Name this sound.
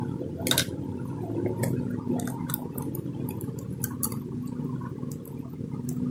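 tweezers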